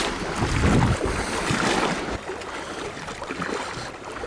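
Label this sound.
wind and river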